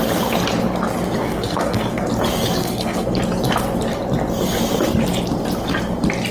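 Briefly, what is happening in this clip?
Beef broth pouring in a thin stream from a carton onto chopped vegetables in a pot: a faint, steady trickle with small scattered drips.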